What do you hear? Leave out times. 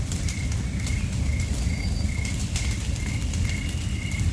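Burning felled logs and cut brush crackling and popping in an open burn-off, over a low rumble.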